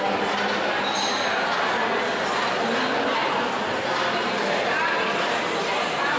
L'Aquila, Centro comm. L'Aquilone - 2017-06-08 01-L'Aquilone